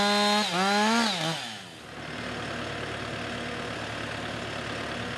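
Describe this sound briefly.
Husqvarna two-stroke chainsaw at full throttle cutting through a log, its high whine sagging and picking back up several times as the chain bites.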